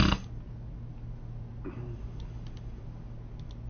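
A handful of sharp computer mouse clicks in the second half, some in quick pairs, as text is selected and copied on screen, over a low steady hum. A short puff of noise comes right at the start.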